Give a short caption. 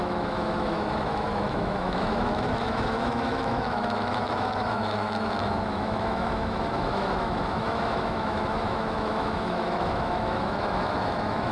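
Cheerson CX-20 quadcopter's four brushless motors and propellers whirring, heard from the camera on board; the pitch wavers up and down as the motors speed up and slow down to steer the craft.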